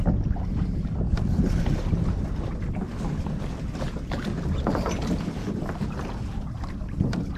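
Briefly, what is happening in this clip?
Wind buffeting the microphone and water slapping against a small sailing dinghy's hull, with scattered knocks and splashes as the boat sails.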